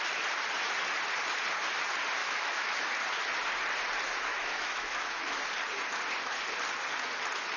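Live audience applauding: dense, steady clapping that starts right after the last spoken line and holds throughout.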